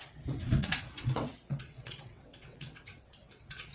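Chopsticks clicking and scraping against a child's bowl as leftover rice is picked up, in a string of light clicks with a dull knock just before a second in.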